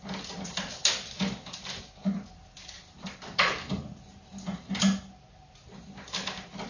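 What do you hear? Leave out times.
Quaker parakeets pecking, chewing and clambering on a wooden play stand and its toys: scattered, irregular clicks, taps and scratches.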